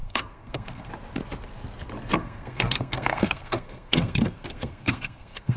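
Irregular metallic clicks, scrapes and knocks of a screwdriver working the circlip off the top pivot pin of a BMW E30's plastic throttle pedal, with clacks of the pedal being worked loose and lifted free.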